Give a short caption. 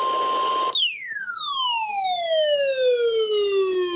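NOAA Weather Radio alert audio from a Midland weather radio's speaker over static hiss.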